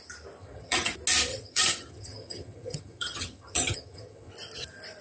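A metal utensil stirring a thick yogurt mixture around a stainless steel plate: irregular scrapes and clicks of metal on metal, a few each second.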